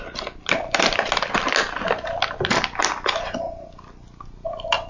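Plastic snack packet crinkling as a hand rummages in it, with crunching, then quieter chewing of a crunchy quinoa and peanut butter snack in the last second and a half.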